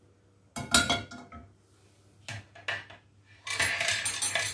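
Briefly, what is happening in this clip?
Kitchen pan and utensils clattering.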